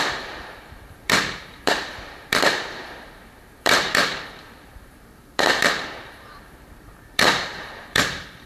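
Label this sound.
fireworks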